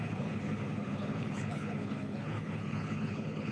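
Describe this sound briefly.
Bus engine droning steadily at speed, with loud horn blasts.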